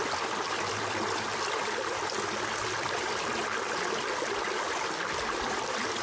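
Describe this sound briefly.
Shallow rocky creek running steadily, water splashing and gurgling over stones down a small step.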